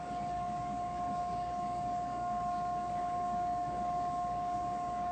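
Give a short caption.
A steady whining tone held at one unchanging pitch, with a fainter, higher tone above it, over a background hiss.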